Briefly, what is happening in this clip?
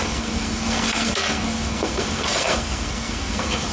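Hands handling a folded paper instruction leaflet and a card packet: scattered short paper rustles and light taps.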